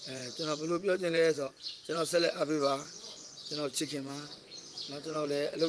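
A man talking in Burmese in three stretches, with birds chirping steadily in the background throughout.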